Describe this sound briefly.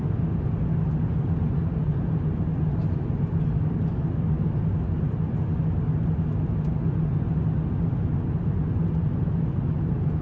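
Jet airliner cabin noise in flight: a steady, even rumble of engines and rushing air, heard from inside the cabin.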